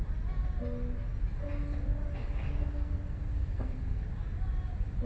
碧湖公園, Taipei City - at night
The park at night, Piano sound, Environmental sounds
Binaural recordings
Taipei City, Taiwan